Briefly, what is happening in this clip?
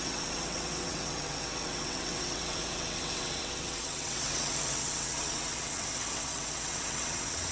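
Norwood HD38 portable band sawmill's engine idling steadily.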